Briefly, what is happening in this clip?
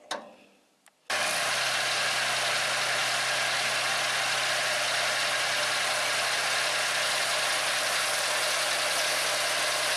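Swing-blade sawmill running: its Honda GX690 V-twin engine and spinning circular blade making a light, shallow cut along a log.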